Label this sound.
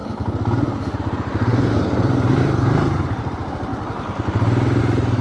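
motorcycle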